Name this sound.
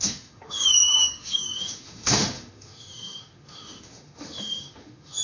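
dog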